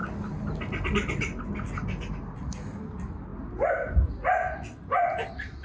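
A dog barking several times, starting about three and a half seconds in, over a low, steady background.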